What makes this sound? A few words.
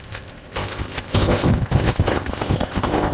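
plastic bag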